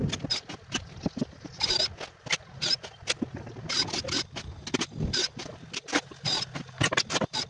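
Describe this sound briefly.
Hammer driving nails into a plywood cabinet carcass.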